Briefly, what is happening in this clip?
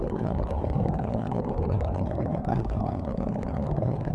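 Steady wind, tyre and engine noise of a Mercedes-Benz C63 AMG cruising at about 200 km/h, heard from inside the car.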